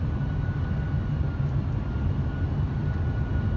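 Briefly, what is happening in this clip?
Steady flight-deck noise of a Boeing 747-400 on final approach in landing configuration: an even low rumble of airflow and engines, with a faint steady high tone above it.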